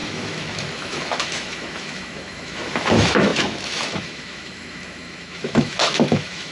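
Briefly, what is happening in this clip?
Clamshell rooftop tent being opened by hand: irregular knocks and clunks from its hard plastic shell and frame.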